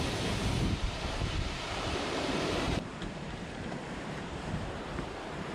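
Waterfall running strong in high rainy-season flow, a steady rush of falling water. About two and a half seconds in it cuts off abruptly to a quieter, duller noise with wind on the microphone.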